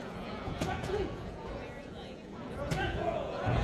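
Boxing crowd noise: scattered voices calling out over the arena hubbub, with two sharp smacks of punches landing, about a second in and near three seconds.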